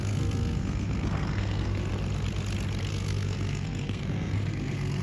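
Curtiss P-40 Warhawk's liquid-cooled V-12 piston engine running as the fighter taxis close by: a steady, low propeller-engine drone.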